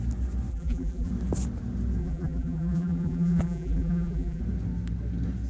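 2M62 diesel locomotive's two-stroke diesel engines running, heard through a window as a steady low rumble with an even hum. A few faint clicks sound over it.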